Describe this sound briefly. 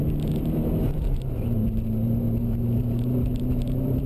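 Nissan 240SX's engine heard from inside the cabin under hard driving, with road and wind noise.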